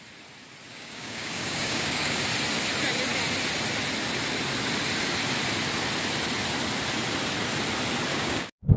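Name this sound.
waterfall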